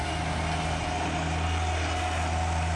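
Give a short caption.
Toro Reelmaster 3500-D mower's diesel engine running steadily, a low even hum with a fainter steady whine above it.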